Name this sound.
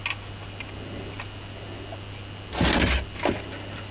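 electric motor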